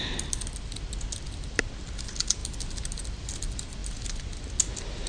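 Computer keyboard typing: faint, irregular key clicks.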